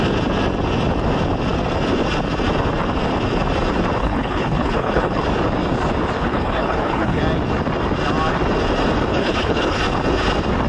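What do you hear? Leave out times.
Steady loud wind rush on the microphone and road noise from a Surron Ultra Bee electric dirt bike coasting downhill at speed, freewheeling with its regenerative braking set to zero.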